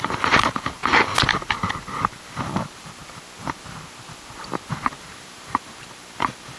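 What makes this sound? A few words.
handling noise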